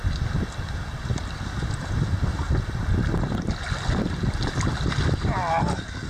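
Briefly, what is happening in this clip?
Wind buffeting the camera's microphone, a loud low rumble that rises and falls in gusts, over choppy sea water.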